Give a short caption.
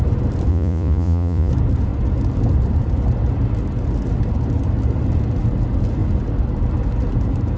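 Car driving along a road: a steady low rumble of road and engine noise, with a faint steady hum above it and a couple of brief bumps in the later part.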